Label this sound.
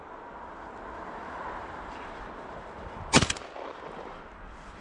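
gunshot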